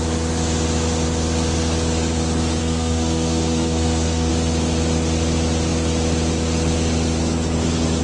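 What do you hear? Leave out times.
Light high-wing aircraft's engine and propeller droning steadily in flight, heard from inside the cabin: a constant low hum with several steady tones above it and a rush of air noise.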